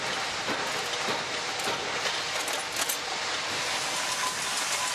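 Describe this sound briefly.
Metal padlock parts held against a spinning belt-driven grinding wheel: a steady rasping grind over an electric motor hum.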